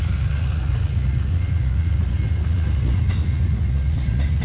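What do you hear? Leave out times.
Freight train of loaded flatcars rolling past close by.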